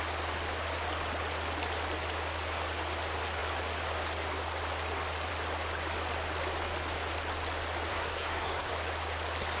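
Steady rushing of running water in the background, even and unchanging, with a low steady hum underneath.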